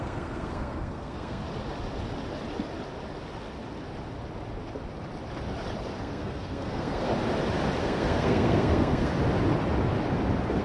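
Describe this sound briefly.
Ocean waves breaking and washing over the jetty's boulders, rising and falling in slow surges, with wind buffeting the microphone.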